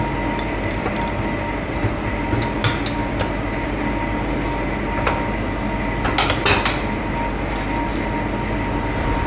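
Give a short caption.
Stainless steel bowls and stand-mixer parts clinking and knocking as they are handled.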